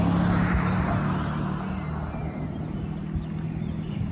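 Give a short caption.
Vehicles passing on a road, each swelling and fading.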